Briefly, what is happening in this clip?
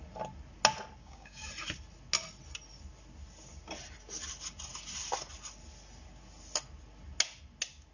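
Light rubbing, scraping and small clicks from handling a non-stick frying pan and spatula on a glass cooktop.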